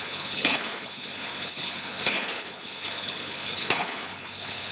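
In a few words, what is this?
piling rig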